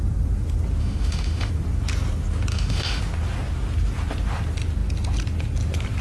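Steady low rumble of room tone, with scattered faint small clicks and rustles from a hand removing a pair of wire-rimmed glasses.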